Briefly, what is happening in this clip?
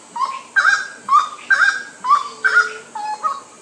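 Grey-cowled wood rails (Aramides cajaneus) calling: loud, rhythmic series of repeated rising notes, coming in three loud bouts with quieter calling between.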